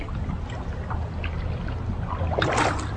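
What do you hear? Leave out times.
Double-bladed paddle strokes splashing and dripping into a moving river current, with water gurgling and trickling around a solo canoe's hull. The strokes come as irregular splashes.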